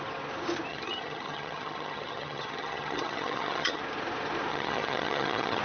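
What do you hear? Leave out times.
4.9-litre turbo diesel of a Mitsubishi Fuso cab-over dump truck idling steadily under the cab, heard from inside.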